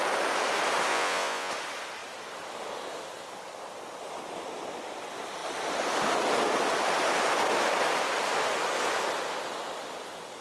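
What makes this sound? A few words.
ocean waves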